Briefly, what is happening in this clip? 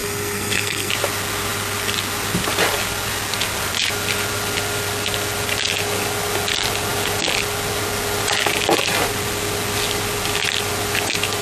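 Scattered light clicks and scrapes over a steady low hum.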